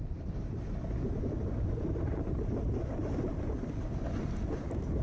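Wind buffeting a GoPro's microphone during a downhill run, a steady low rumble, with the hiss of skis or board sliding over groomed snow beneath it.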